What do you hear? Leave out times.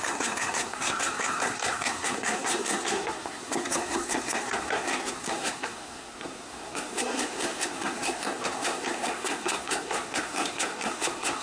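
Mini hand bicycle pump inflating a mountain-bike inner tube through the valve, worked in quick, even strokes.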